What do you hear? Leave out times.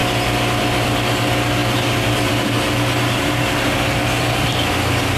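Aquarium pump running: a steady low electrical hum with an even hiss over it, unchanging throughout.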